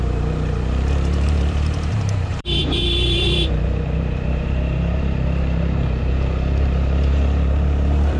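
Motorcycle engine running steadily under way, a strong low drone. A little over two and a half seconds in the sound drops out for an instant, then a steady high tone sounds for about a second over the engine.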